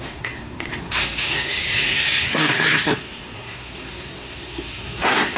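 A pneumatic cutting tool is run in short bursts against a fiberglass panel. Each burst is a brief whine with a hiss that rises and falls in pitch, and there are a few light clicks between the bursts.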